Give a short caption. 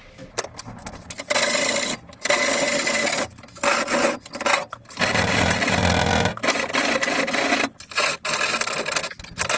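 Angle grinder cutting into a polished stone benchtop slab in stop-start runs.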